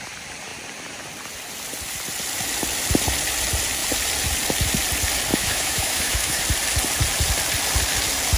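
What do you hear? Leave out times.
Thin waterfall spilling down a rock cliff and splashing onto the stones below.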